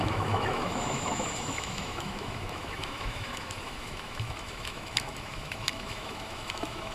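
Underwater ambience picked up by a camera on a dive: a steady, muffled water hiss with a few sharp clicks in the second half.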